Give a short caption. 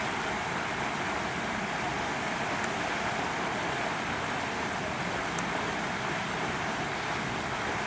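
Steady outdoor background noise: an even hiss with no distinct events, holding one level throughout.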